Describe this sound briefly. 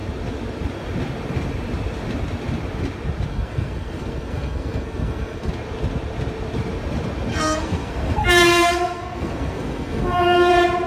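Train running on the track with a steady rumble.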